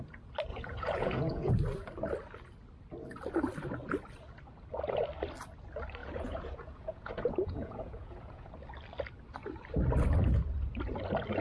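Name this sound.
water splashing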